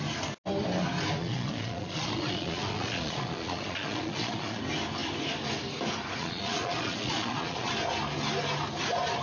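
A long metal spoon stirring and scraping around a pan of hot milk while a flour batter is poured in, with scattered small clinks of metal on metal. The sound cuts out for a moment under half a second in.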